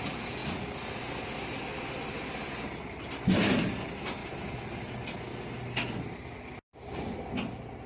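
Diesel engine of a tilt-deck container-hauling semi truck running close by, a steady mechanical drone, with a short louder burst of noise about three and a half seconds in.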